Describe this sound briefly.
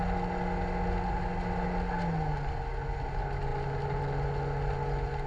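Lotus Elise 111R's Toyota 2ZZ-GE 1.8-litre four-cylinder (VVTL-i) pulling on track, heard from the open cockpit. Its note rises and falls with throttle and gear changes.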